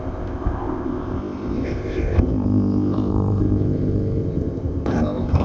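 NASCAR Cup cars' V8 engines running at low speed as the cars roll past close by. The sound swells about two seconds in as one car comes alongside, and a second car follows near the end.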